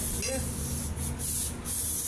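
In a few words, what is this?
impact wrench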